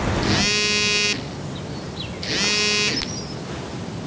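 Smartphone in a belt-clip holster vibrating on an incoming call: two buzzes, each under a second, about two seconds apart, with a short click just after the second.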